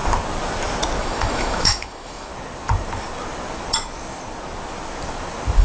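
A utensil clinking and tapping against a bowl of melting chocolate chips as it is stirred: scattered light clinks, with two sharper knocks about one and a half and three and a half seconds in.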